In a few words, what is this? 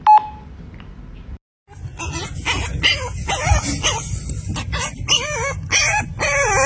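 puppy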